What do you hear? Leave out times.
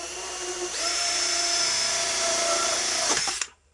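DeWalt cordless drill spinning an inside PVC pipe cutter down in a 2-inch PVC drain pipe.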